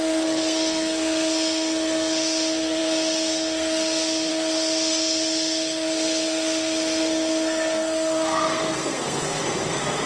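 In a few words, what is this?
CNC milling machine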